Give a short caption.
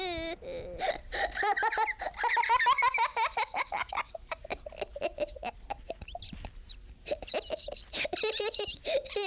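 A young child laughing in long, wavering peals, with bursts of vocalizing and some speech in between.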